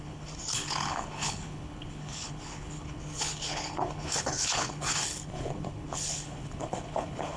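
Pages of a paper colouring book being turned by hand: faint, scattered rustles and flicks of paper, the clearest about half a second in and again around the middle.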